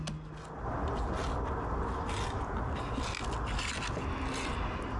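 Fillet knife cutting and scraping through a crappie on a plastic cutting board: a few short, separate scrapes. A steady low hum stops about half a second in.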